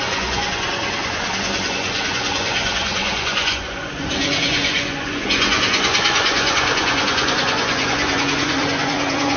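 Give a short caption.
Steady hum of a running engine amid traffic noise on a city street.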